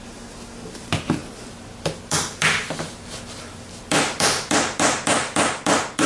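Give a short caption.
Small ball-peen hammer tapping glued hardwood dowels home in a plywood clamp block, each strike a sharp knock on the wood. A few single knocks come first.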